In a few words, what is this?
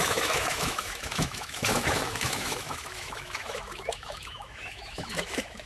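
fish splashing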